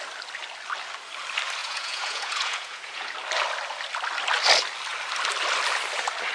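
Steady hiss of flowing water at the water's edge, with a few faint ticks and a short knock about four and a half seconds in.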